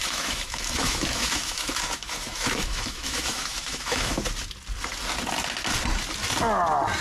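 Bubble wrap, plastic bags and a cardboard box crinkling and rustling as a carburettor is dug out and unwrapped, with small knocks throughout. A brief squeaky sweep about six and a half seconds in is the loudest moment.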